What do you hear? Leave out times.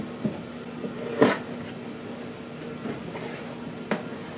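Short knocks and taps from a wooden board and a rattan proofing basket being handled and set down on a table.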